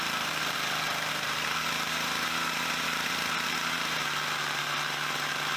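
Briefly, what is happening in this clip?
Rebuilt S.C .52 two-stroke glow model aircraft engine on its first start after the rebuild: a few short pops as the propeller is flicked.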